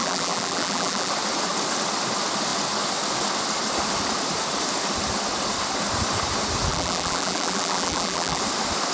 Kikutstua, Nordmarka, Oslo, Norvegia - Kikutstua, Nordmarka: brook in the forest
Kikutstua, Nordmarka, Oslo: brook in the forest.